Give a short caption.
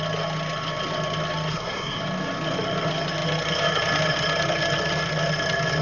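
Large meat bowl cutter running steadily: a motor hum with a thin steady whine as the rotating bowl carries meat through the spinning blades under the hood, chopping it finer.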